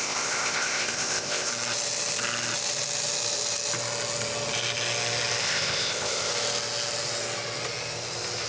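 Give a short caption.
CNC engraving machine scratching a line drawing into a polished plate with a pointed engraving bit: a steady motor hum under a high scraping hiss, with short irregular chirps as the head moves from stroke to stroke.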